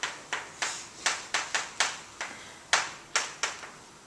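Chalk writing on a blackboard: a quick run of sharp taps and short scratchy strokes, about four a second, as letters are written.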